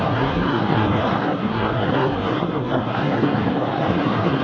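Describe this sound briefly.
Loud, steady rush of muddy floodwater and debris pouring down a river channel in spate, an unbroken noise with no separate splashes or knocks.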